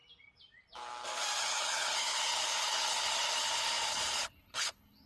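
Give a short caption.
Power drill driving screws through the trommel's steel wire screen into a chunk of tire.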